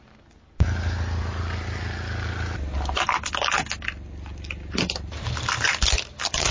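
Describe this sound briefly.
A car tyre rolling over and crushing brittle objects: a series of sharp cracks, snaps and crunches in clusters.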